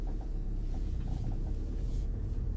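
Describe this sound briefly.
Camper van driving, heard from inside the cab: a steady low rumble of engine and road.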